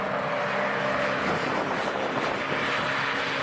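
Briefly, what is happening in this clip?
Off-road race buggy's engine running hard at high revs, loud and continuous, with tyres churning dirt.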